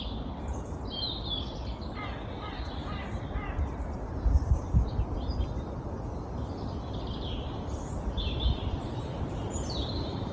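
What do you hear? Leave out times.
Dawn chorus of small songbirds, with many overlapping high songs and calls throughout. A few low rumbles come at intervals.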